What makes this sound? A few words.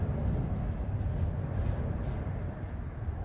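train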